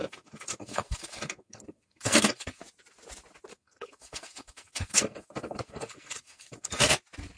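Steel plow parts and hardware being handled: irregular clicks, clinks and rattles of metal pieces, with a few louder clanks, one a little under two and a half seconds in and another near the end.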